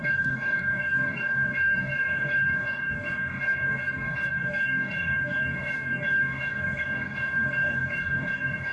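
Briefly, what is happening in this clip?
A passenger train runs past.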